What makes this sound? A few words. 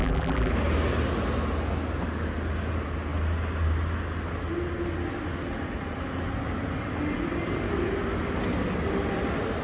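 traffic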